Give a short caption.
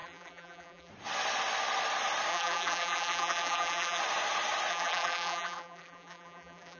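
Small electric motors of a model RC dump truck with a hydraulic gear pump whining in bursts.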